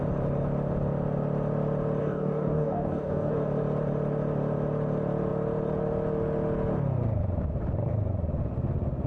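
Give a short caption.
Motorcycle engine running while under way, its note rising and falling with the throttle.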